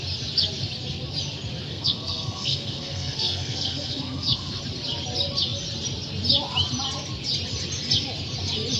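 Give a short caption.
Many small birds chirping continuously in the background.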